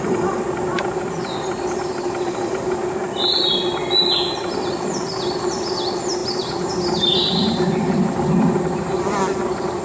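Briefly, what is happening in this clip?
Insects buzzing in a steady drone.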